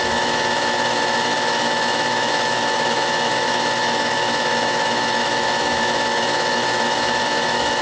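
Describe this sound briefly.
Film projector running: a steady mechanical whir with a constant hum of several fixed tones, unchanging throughout.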